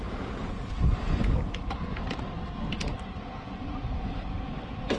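Wooden fish-hold hatch cover on a small boat being handled and lifted open, with scattered clicks and knocks and one sharp knock near the end. A steady low rumble runs underneath.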